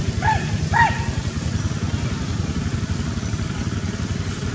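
An engine running steadily, heard as a low, rapid pulsing, with two short rising-and-falling chirps about half a second and a second in.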